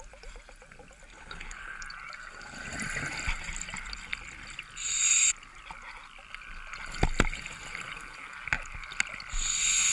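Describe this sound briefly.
Open-circuit scuba regulator breathing heard underwater.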